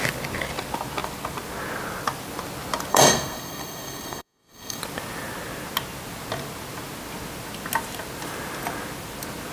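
Small scattered clicks and taps of plastic parts being handled and pressed into a 1:18 scale model car body, with one sharp, much louder click about a third of the way in. The sound drops out completely for a moment just before halfway.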